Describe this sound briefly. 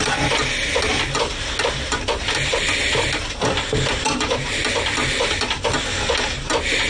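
Sessions brass mechanical clock movement ticking faintly and evenly, with a couple of louder clicks along the way.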